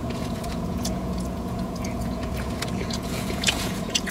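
Chewing salad close to the microphone: a few soft, scattered crunching clicks over a steady low hum.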